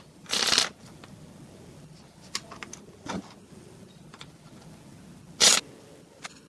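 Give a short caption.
Handling noise: scattered rustles, scrapes and sharp clicks as wires and small coin vibration motors are handled on a wooden table.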